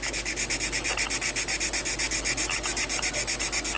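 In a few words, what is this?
pencil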